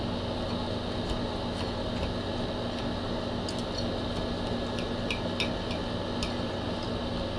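A knife and fork cutting into a crispy air-fried chicken breast on a plate, heard as a handful of light clicks in the second half over a steady background hum.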